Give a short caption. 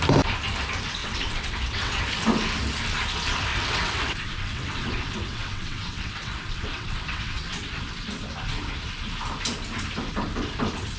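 Lumpia deep-frying in the oil of a stainless electric deep fryer, a steady sizzle.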